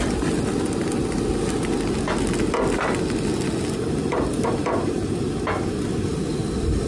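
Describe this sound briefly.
Quesadillas frying in a nonstick pan on a Coleman two-burner propane camp stove, with the burner running steadily underneath. A metal utensil clinks and scrapes against the pan now and then as the quesadillas are turned.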